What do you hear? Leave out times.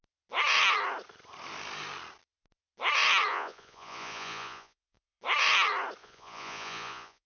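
Jaguar calling.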